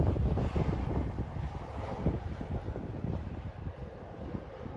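Jet engines of a KLM Embraer regional jet running as it rolls down the runway, slowly fading as it moves away, with wind buffeting the microphone.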